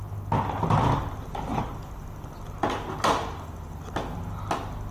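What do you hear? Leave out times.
Handling noise of a handheld recording device: about nine irregular knocks and scrapes against the microphone.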